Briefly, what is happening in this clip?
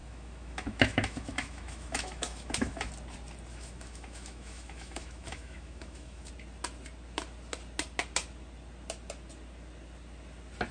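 Spatula pressing and scraping a wet grated-potato mixture against a stainless-steel mesh strainer to squeeze out its water, with scattered soft clicks and scrapes.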